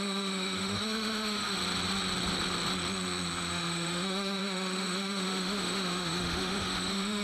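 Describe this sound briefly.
A motor on the machine carrying the camera runs continuously: a steady hum with a high whine over it.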